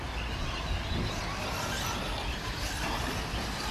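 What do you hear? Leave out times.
Electric 1/10-scale 2wd short-course RC trucks racing around the track: a steady hiss of motors and tyres, with a few sharp ticks.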